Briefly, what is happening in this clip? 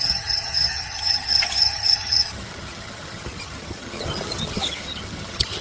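An insect chirping in a fast, steady pulse.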